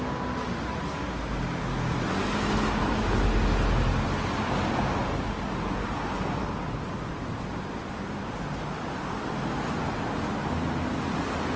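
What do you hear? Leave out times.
City street traffic: cars and vans driving past.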